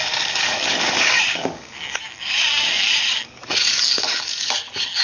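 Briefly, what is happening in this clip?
Battery-powered TOMY Trackmaster Stanley toy engine's small motor and gears whirring as it runs along a metal picnic table.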